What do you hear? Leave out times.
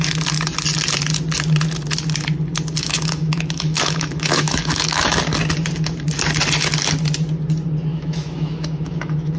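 A 1993 Leaf Series 1 baseball card pack's foil wrapper being torn open and crinkled by hand.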